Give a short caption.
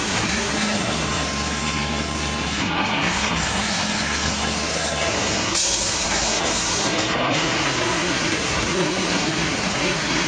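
Yak-52's nine-cylinder M-14P radial engine and propeller running in flight, heard from inside the cockpit; the engine note shifts up and down in pitch as the plane manoeuvres.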